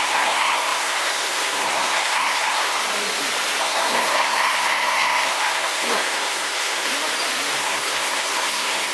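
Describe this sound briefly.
Steady rushing hiss of falling water from a water feature in the pond enclosure, at an even level throughout.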